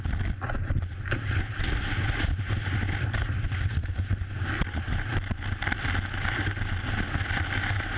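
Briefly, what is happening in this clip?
Wind rushing over a ski-mounted action camera's microphone during a fast speed-riding descent, a steady rumble with skis hissing and scraping over snow and snow spray clattering against the camera.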